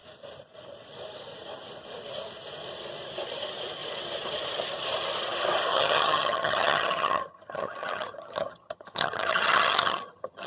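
American Lawn Mower Co. 1304-14 14-inch five-blade push reel mower cutting grass: the spinning reel makes a steady scraping whir that grows louder as the mower is pushed closer, then drops out briefly a few times in the second half.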